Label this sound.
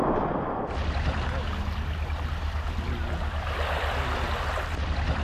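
vehicle noise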